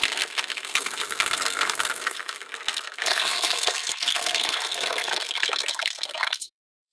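Water pouring steadily, a little louder from about three seconds in, then cutting off suddenly about six and a half seconds in.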